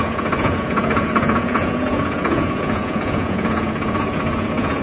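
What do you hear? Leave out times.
Small engine running steadily at idle with a rapid, even knocking beat.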